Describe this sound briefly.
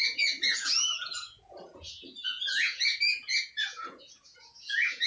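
Canaries chirping and twittering in three bursts of quick, high chirps.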